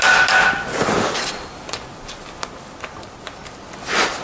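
Small hammer tapping a stuck camshaft bearing cap on a Toyota 2ZZ-GE cylinder head to free it: three quick light strikes with a brief metallic ring in the first half second. Then faint ticks, and a soft rustle near the end.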